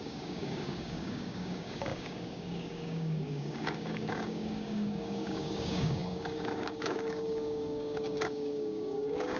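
Scattered metal clicks of a wrench on the nuts of an exhaust band clamp, heard over a steady rushing noise and a low hum that rises in pitch near the end.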